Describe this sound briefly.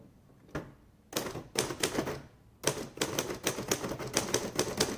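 Royal Futura 800 manual typewriter being typed on. A few faint key clicks come first.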